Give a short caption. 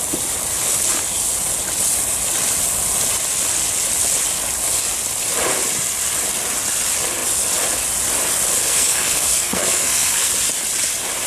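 Garden hose spray nozzle running steadily, its jet hissing onto potatoes and water in a plastic tray as they are rinsed.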